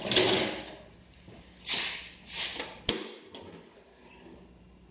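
Shuffling and rustling as a person climbs down off a compact tractor's seat, followed by a few brief handling noises and one sharp click about three seconds in.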